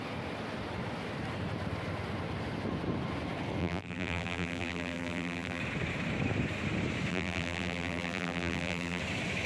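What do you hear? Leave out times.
Steady rushing noise on a bridge over a river in flood: water churning past the concrete piers, mixed with wind on the microphone and traffic noise.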